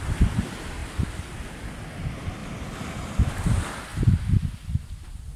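Small waves breaking and washing up a sandy beach, the surf hiss swelling twice, near the start and again about three and a half seconds in. Wind buffets the microphone in low, uneven gusts underneath.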